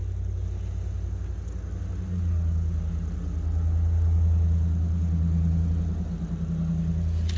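A low, steady hum that swells in the middle and eases again, with a brief rattle of handling noise near the end.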